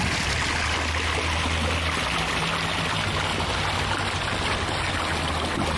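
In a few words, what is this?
stream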